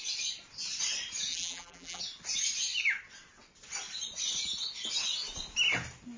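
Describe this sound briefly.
White cockatiel being handled and stroked in a child's hands: repeated short bursts of rustling from its feathers and the hands, with a few brief falling calls.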